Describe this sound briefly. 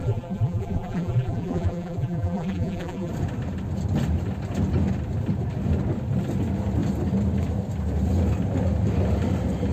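Steady low rumble of a passenger train carriage under way, heard from inside the compartment.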